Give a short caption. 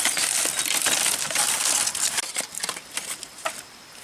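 Dry sticks and branches being handled and stacked into a pile for a campfire: rustling of dry leaves and twigs with sharp cracks, snaps and clatter of wood, coming in irregular bursts.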